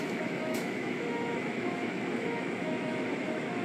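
Automatic car wash heard from inside the car: a steady rush of water spray and spinning cloth brush strips against the body and windows, with two sharp knocks in the first second.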